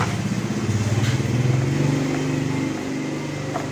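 Small engine running steadily, its pitch shifting a little every second or so. Over it come a few light clicks of small metal parts being handled on the bench.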